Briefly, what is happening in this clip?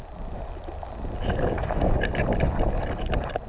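Paintball marker firing.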